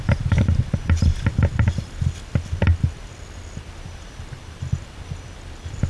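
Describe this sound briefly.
Axial AX10 rock crawler bumping and scrabbling over rock: a quick, irregular run of knocks and clicks from tyres and chassis striking stone.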